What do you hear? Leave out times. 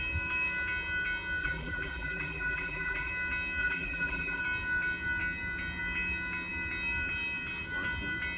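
Railroad grade-crossing warning bell ringing in a rapid, even rhythm, with a low steady rumble underneath.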